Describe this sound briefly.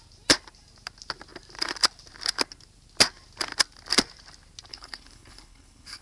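Airsoft guns firing.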